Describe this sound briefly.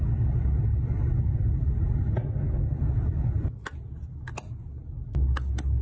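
Small clear plastic nail cases handled, their hinged lids clicking open and snapping shut in many sharp plastic clicks, over a steady low rumble.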